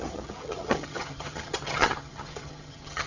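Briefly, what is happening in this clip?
Paper rustling and being shuffled on a desk, with scattered light clicks and knocks as things on the desktop are handled, over a steady low hum.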